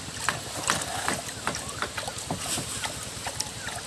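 A small engine running steadily, with many irregular sharp clicks and knocks over it.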